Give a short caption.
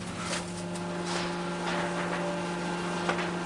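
Komatsu excavator's diesel engine running steadily while its hydraulic grapple picks up scrap steel plates, with repeated clanks, knocks and scrapes of metal on metal.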